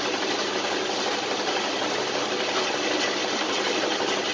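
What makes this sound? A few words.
lathe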